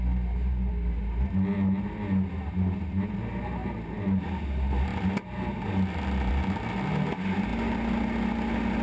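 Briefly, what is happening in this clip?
Rallycross car engine heard from a wing-mounted onboard camera, revving and running hard in a race.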